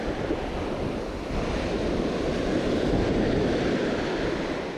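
Surf breaking and washing up the sand at the water's edge, swelling about midway and then easing off, with wind buffeting the microphone.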